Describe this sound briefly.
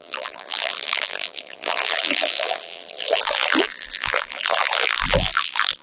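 Shallow stream water splashed and sloshed by a hand in irregular bursts.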